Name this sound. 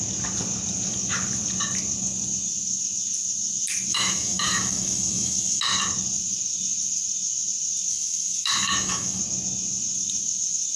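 fork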